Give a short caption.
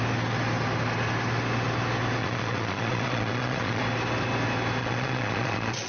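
Caterpillar 3306 inline-six turbo diesel running steadily, driving the crane's hydraulics through the PTO while the knuckle boom is unfolded.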